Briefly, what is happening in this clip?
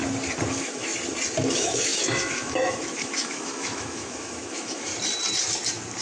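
Metal ladle scraping and knocking against a metal kadai while stirring a thick wheat-flour halwa mixture.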